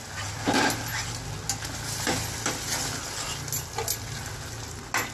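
Steel ladle stirring paneer cubes into thick masala in a stainless steel pan: irregular knocks and scrapes of metal on the pan, over a faint sizzle. Near the end comes a quick run of three knocks.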